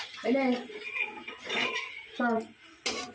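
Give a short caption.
Steel spatula clinking and scraping against a steel kadai while a paratha is turned in frying oil.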